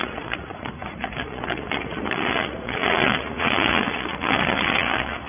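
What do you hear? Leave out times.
Clear plastic bag crinkling and rustling with many small crackles as it is handled and a compressed bale in it is pulled out of the baler's discharge.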